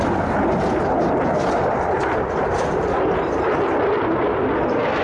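Eurofighter Typhoon's twin EJ200 turbofans at high power with afterburner lit during a display pass: a loud, steady rush of jet noise.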